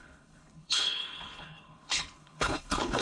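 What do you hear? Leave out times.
Sharp metal clanks and clinks, some with a short ring.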